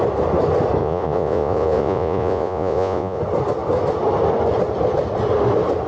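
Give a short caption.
Indian Railways express passenger coaches passing at speed close by: a steady rushing rumble with the clickety-clack of wheels over rail joints.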